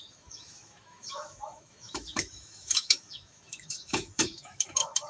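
Sharp metal clicks and knocks of a wrench and parts against a Hyundai Starex's rear drum-brake backing plate as the wheel brake cylinder is unbolted and worked loose. The clicks are scattered, about a dozen, starting about one and a half seconds in.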